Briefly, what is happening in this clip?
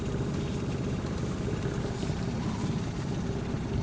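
A small fishing boat's outboard motor running steadily, a low, even hum with a faint steady tone in it.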